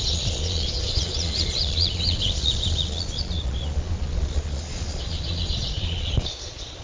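Young Eurasian wryneck's begging call: a very fast run of thin, high notes, heard twice with a short gap between. A single click about six seconds in.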